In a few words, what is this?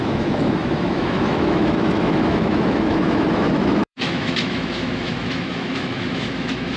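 car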